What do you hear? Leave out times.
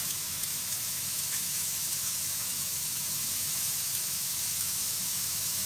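Beef cubes sizzling steadily on a hot iron griddle plate, with a few faint ticks over a steady low hum.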